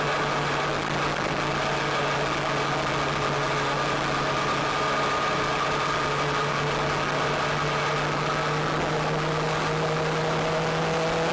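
Motorcycle engine running at a steady cruising speed over a constant rush of wind and road noise. Its pitch climbs slowly over the last few seconds as the bike speeds up.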